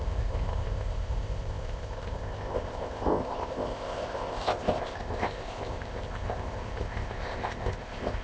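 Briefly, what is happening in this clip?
A 4x4's engine running at low speed as its tyres roll through a shallow muddy stream, with water and mud sloshing around the wheels.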